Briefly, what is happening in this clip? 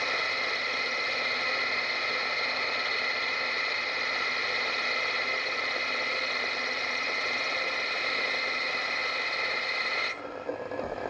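ProtoTrak lathe running with a steady, high-pitched whine while the tool turns the brass nozzle stock.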